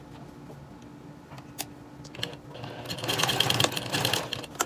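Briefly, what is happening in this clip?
Electric sewing machine stitching a 1/4 inch seam through layered fabric with zipper tape sandwiched between.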